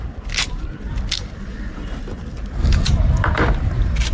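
Large kitchen knife scoring and cutting pomegranate rind: a few short, sharp crunches and clicks at irregular moments. A low rumble comes in about three seconds in.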